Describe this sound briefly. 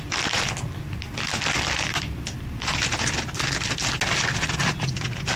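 Packaging crinkling and tearing in irregular bursts as a parcel is opened by hand.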